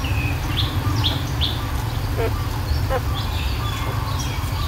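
Newborn puppies giving short, high-pitched squeaks, falling in pitch, several in quick succession in the first two seconds and a few more later, over a steady low rumble.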